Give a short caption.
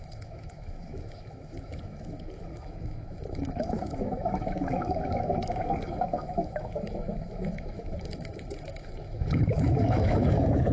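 Underwater sound of a scuba diver breathing through a regulator.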